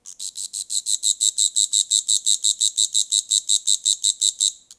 Grasshopper Singing
Singing, Grasshopper, Insect